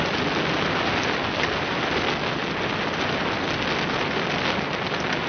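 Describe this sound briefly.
Steady rushing road noise of a buffalo cart on the move: wheels rolling on asphalt and wind on the microphone, an even hiss throughout.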